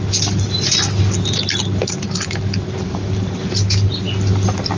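Mini Lop rabbits chewing banana from the hand: faint, irregular little clicks of nibbling and chewing.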